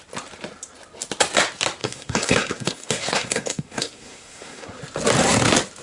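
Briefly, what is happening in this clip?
Swiss Army knife slitting packing tape on a large cardboard box, with irregular rasping, tearing and crinkling of tape and cardboard as the box is opened.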